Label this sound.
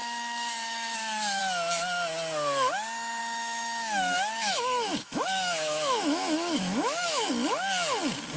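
grinder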